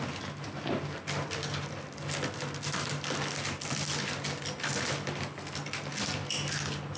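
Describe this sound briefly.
Plastic stretch wrap crackling and crinkling in irregular scrunches as it is slit with a utility knife and pulled off a cardboard box. A low steady hum runs underneath.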